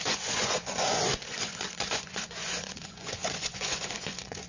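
Packaging crinkling and tearing as it is pulled open by hand, in irregular rustles with sharp crackles.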